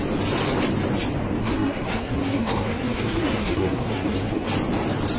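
Marker pen writing on a whiteboard: faint, irregular short strokes over a low steady room hum.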